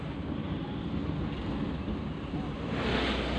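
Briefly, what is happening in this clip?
Cabin road noise in a moving vehicle: steady engine and tyre rumble on a wet road.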